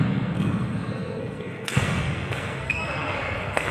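Badminton rackets striking a shuttlecock during a doubles rally, with sharp hits about two seconds apart ringing in a large hall.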